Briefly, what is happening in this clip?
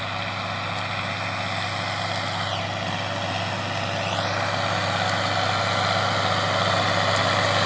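John Deere 6620's six-cylinder diesel engine running steadily under ploughing load while pulling a three-furrow plough, growing gradually louder as the tractor comes closer.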